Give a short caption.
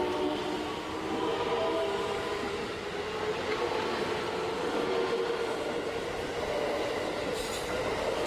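A JR West electric commuter train pulling away and gathering speed. Its VVVF inverter and traction motors make several whining tones that climb in pitch over rolling wheel and rail noise.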